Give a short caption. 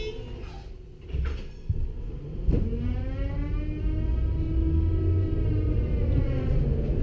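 Tatra K2 articulated tram pulling away and gathering speed: the traction motors' whine rises in pitch over a steady rumble of wheels on rail, with sharp knocks as the wheels cross rail joints and points.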